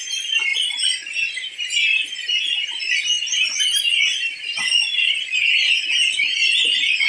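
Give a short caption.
A large flock of young goslings peeping without pause, many short high calls overlapping into a dense chorus.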